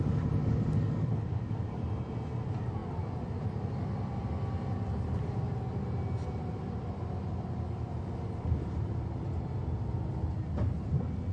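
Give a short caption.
The Cummins ISL9 inline-six diesel of a 2010 NABI 40-SFW transit bus running, heard from inside the cabin, its pitch rising and falling in several glides.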